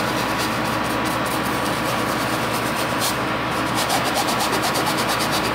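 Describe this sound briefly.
Paintbrush scrubbing oil paint onto fabric, a soft dry rubbing.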